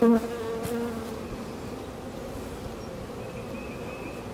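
Honey bees buzzing around an open hive: a loud buzz twice in the first half-second as a bee comes close, then a fainter steady drone of flying bees.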